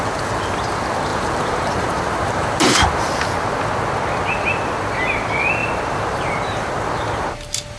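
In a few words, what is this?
telephone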